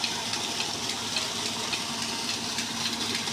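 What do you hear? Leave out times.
Water from a tractor-driven irrigation pump gushing out of the discharge pipe into a concrete tank and rushing away down a channel: a steady, unbroken rushing splash, with a faint steady hum from the tractor and pump beneath it.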